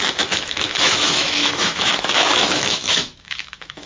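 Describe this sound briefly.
Masking tape being peeled off a foam board, ripping and crinkling.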